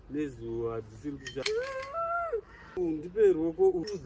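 A woman's voice whining and squealing without words, with a sharp click about one and a half seconds in.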